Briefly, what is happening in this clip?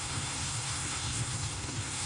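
Beef round searing in olive oil in a frying pan, a steady sizzle.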